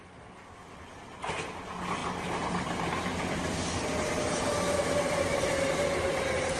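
A Sanyo Electric Railway electric train passing close by. Its rumble and wheel clatter build and jump suddenly about one and a half seconds in as the cars come alongside. A steady whine slides slightly lower in pitch through the loudest part, and the sound eases near the end.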